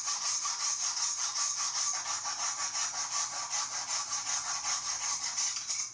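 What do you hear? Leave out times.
Silky BigBoy folding pull saw cutting through a thick log in fast, even strokes, played back through computer speakers.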